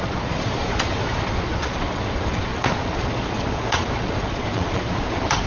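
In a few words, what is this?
cooking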